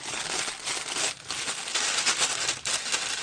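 Loud, dense crunching and rattling noise, made of many small clicks packed together.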